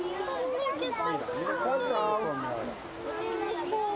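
Several people's voices, children among them, chattering and calling, overlapping.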